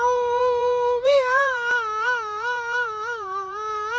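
A cat's long, drawn-out yowl. It holds one pitch for about a second, then wavers up and down without a break and sinks a little lower near the end.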